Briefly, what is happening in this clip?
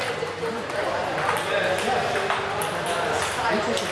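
Table tennis balls being hit with bats and bouncing on tables, a steady run of irregular light clicks from several tables at once, over a background of voices.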